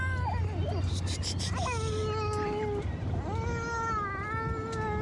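A young child's voice: two long, held whining notes, the second wavering slightly.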